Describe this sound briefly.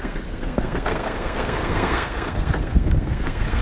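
Wind rushing over a GoPro's microphone during a ski descent, mixed with skis hissing and scraping over packed snow.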